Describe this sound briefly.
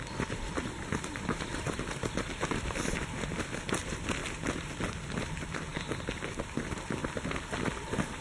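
Running footsteps on a dirt forest trail covered in dry leaves: many quick footfalls all through, with short snatches of runners' voices.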